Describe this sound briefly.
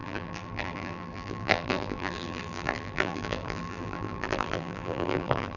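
Cardboard shipping box being opened by hand: flaps scraping and popping open, with cardboard and paper packing rustling and crinkling.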